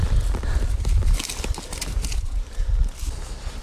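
Wind rumbling on the microphone, with scattered rustling and crunching of dry reeds and grass underfoot.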